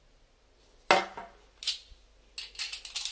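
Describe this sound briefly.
Sharp clicks and knocks of a plastic toilet fill valve and a screwdriver being handled and set down on a ceramic tank lid.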